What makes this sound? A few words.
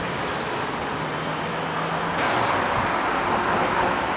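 traffic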